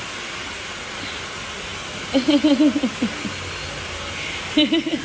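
A steady rushing hiss of blowing air, with a person's voice sounding briefly twice, about halfway through and near the end.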